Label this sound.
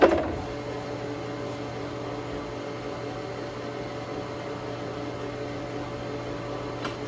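metal lathe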